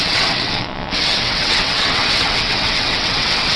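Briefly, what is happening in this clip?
Drilling rig machinery running steadily while a drill-pipe connection is made.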